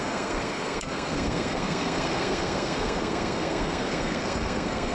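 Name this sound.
ocean surf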